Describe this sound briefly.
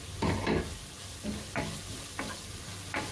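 Grated carrot tipped from a plate with a spatula into a non-stick pan of sautéing onions.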